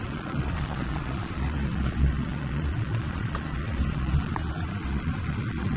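Steady low rumble of outdoor background noise, with a few faint small clicks as e-bike wiring and plastic connectors are handled.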